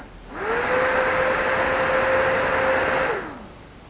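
Small DC motor of a converted barbecue blower fan, running on a 3.7 V lithium cell. It spins up about half a second in with a rising whine, which is the slow turn-on its transistor soft-start circuit is built for. It then runs steadily with a rush of air and winds down with a falling whine near the end.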